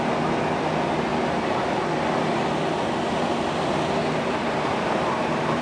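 Steady cockpit noise of an Airbus A340-300: a broad, even rush with a low, steady hum underneath.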